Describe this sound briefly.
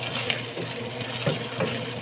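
Field snails sizzling in hot oil in a nonstick frying pan as they are sautéed, with frequent irregular pops and spatters and the wooden spatula knocking as they are stirred. A kitchen range hood fan hums steadily underneath.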